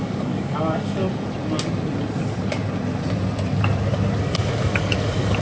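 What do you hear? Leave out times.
Cooking in an enamel pot: a wooden spoon stirring thick stew.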